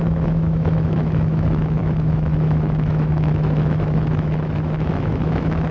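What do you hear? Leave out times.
Sport motorcycle engine holding a steady drone while cruising, with wind rushing over the microphone.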